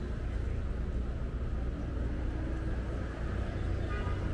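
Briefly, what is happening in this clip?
Steady city street traffic noise: a continuous low rumble of passing cars and buses, with background voices.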